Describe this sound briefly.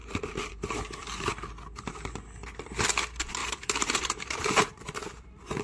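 Paper rustling, crinkling and tearing in irregular bursts as a folded paper blind bag is handled and opened, with snips of scissors cutting through the paper.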